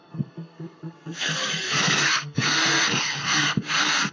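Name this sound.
power drill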